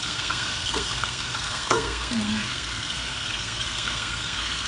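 Chicken pieces sizzling steadily in hot oil in a frying pan as they brown. A few light clicks come from metal tongs touching the pan and the meat.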